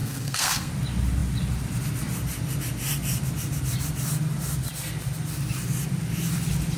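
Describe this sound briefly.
Graphite pencil scratching and rubbing on sketchbook paper as lines are drawn.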